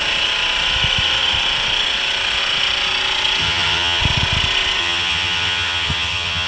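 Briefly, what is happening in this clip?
SMTmax SL-310 oil-free dental air compressor with twin pump heads, running steadily after being switched on. It makes an even, continuous motor hum with a bright hiss over it.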